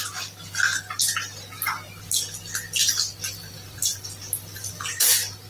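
Close-up eating sounds of people eating rice and curry with their hands: wet chewing and lip smacks, a string of short irregular smacks with a louder one about four and a half seconds in.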